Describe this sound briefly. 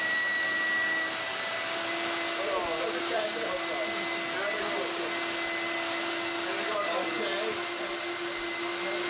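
A yellow canister wet/dry shop vacuum switched on: its motor spins up with a rising whine.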